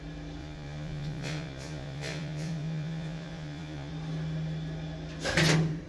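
1960s Gendre Otis single-speed lift running with a steady electric hum as the car travels, with a couple of faint clicks along the way. About five and a half seconds in it stops with a short loud clunk, and the hum dies away.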